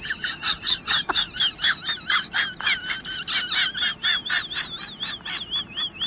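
High-pitched bird-like chirping: rapid short chirps, about four a second, that turn about halfway through into a continuous warbling whistle wavering up and down.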